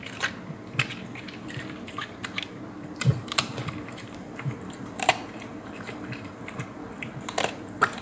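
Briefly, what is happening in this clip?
A dog crunching and chewing on a half of Korean melon (chamoe).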